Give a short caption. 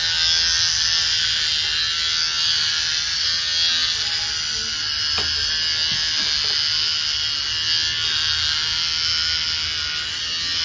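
Electric hair clippers buzzing steadily as they shave a German Shepherd's coat.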